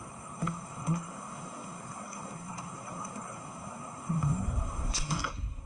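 A single shot from an FX Crown .25 PCP air rifle: one sharp crack with a brief ringing tail, about five seconds in. Gusty wind rumbles on the microphone around it.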